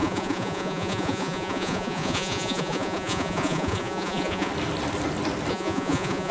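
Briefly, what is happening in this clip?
Moong dal malpuas frying in hot oil on a low flame: a steady sizzle with faint crackles.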